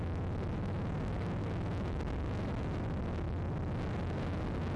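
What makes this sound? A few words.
motorcycle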